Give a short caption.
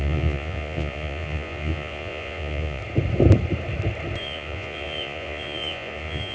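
Wind buffeting the microphone in uneven gusts, a low rumble that rises and falls.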